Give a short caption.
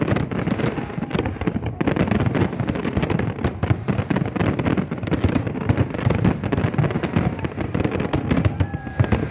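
Large aerial fireworks display: a dense, continuous barrage of shell bursts with crackling, the bangs following each other too fast to count.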